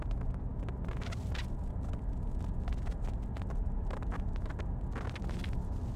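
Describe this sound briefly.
A car driving: steady low road and engine rumble.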